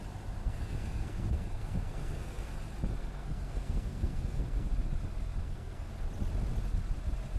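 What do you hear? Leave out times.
An open-top jeep's engine running as it drives along a country road, heard from on board.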